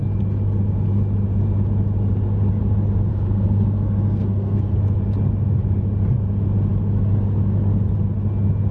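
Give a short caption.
E3-series Yamagata Shinkansen train running, heard from inside the passenger car: a steady low hum and rumble of the running gear on the rails.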